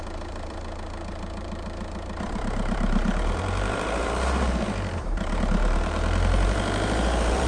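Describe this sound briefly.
Škoda Octavia II's 1.9 TDI four-cylinder turbodiesel, heard from outside the car.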